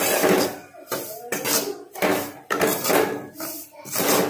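Flat metal spatula scraping and stirring finger millet (ragi) flour around a metal kadai in repeated strokes, roughly one every half second, as the flour is roasted in ghee until light golden brown.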